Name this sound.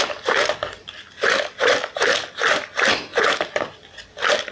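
shaken container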